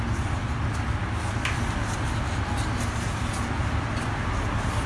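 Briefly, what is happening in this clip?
Pages of a large hardcover art book being turned by hand: soft paper rustles.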